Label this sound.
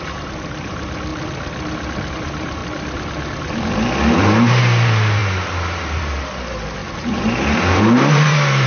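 car engine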